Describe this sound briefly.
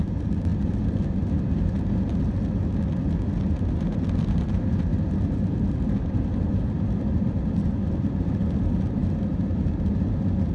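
Airliner's jet engines at take-off thrust, heard from inside the passenger cabin: a steady, loud, low roar with the rumble of the take-off run.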